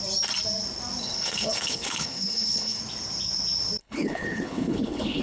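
Steady, high-pitched insect buzz, broken by several sharp clicks about a half and one and a half seconds in. It cuts off abruptly about three and a half seconds in, followed by a short falling call and low rustling.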